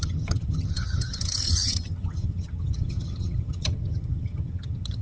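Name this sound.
fishing reel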